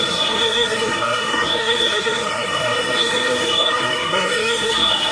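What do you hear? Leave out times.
German fire-engine two-tone siren (Martinshorn) sounding its steady alternating high-low tones, heard from inside the cab, with the truck's engine running underneath.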